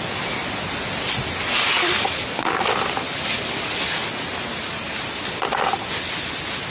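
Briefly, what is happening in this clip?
Hands rustling through leaves and grass while picking small green fruits: a few short rustles.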